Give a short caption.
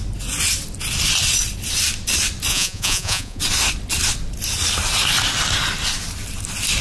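A metal spoon scoops and stirs coarse white scrub granules in a small glass dish, making dense, rapid, gritty scraping strokes through most of the stretch.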